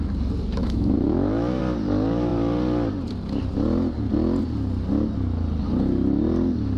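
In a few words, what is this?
ATV engine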